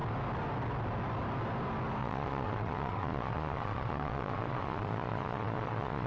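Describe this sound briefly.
Syma X8C quadcopter's motors and propellers running steadily, heard close up from its own onboard camera: a constant whirring hum with a whine that wavers slightly in pitch as the motors change speed.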